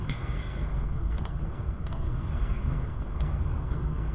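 A few sharp clicks of a computer mouse and keyboard, spaced out over the seconds, with a pair close together about two seconds in, over a low steady hum.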